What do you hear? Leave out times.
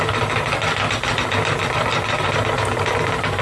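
Wooden spinning wheel running steadily as wool is spun: a continuous mechanical whir with rapid, even ticking.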